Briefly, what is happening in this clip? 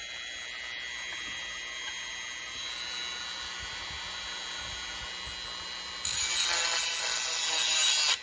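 Handheld rotary tool running at a steady high whine.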